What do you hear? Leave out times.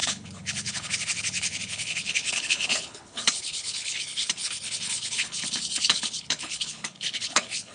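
Hand scraping and rubbing on rusty metal in irregular strokes, with occasional sharp clicks.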